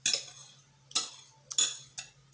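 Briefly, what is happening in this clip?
A metal spoon clinking and scraping against the bowl and a glass baking dish as a creamy vegetable mixture is scraped out and spread. There are about a dozen sharp clinks at irregular intervals, a pause.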